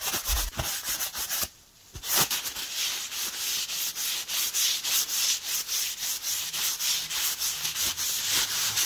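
Paper towel rubbing over a wooden screwdriver handle, wiping on linseed oil varnish: a quick run of dry scuffing strokes, several a second, with a short pause about a second in.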